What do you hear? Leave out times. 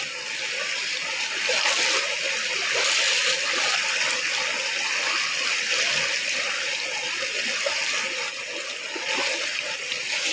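Stream water running steadily, a faint even rush.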